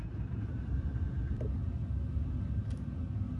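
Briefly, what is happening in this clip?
Laundry machine drum turning with a load of clothes: a steady low rumble.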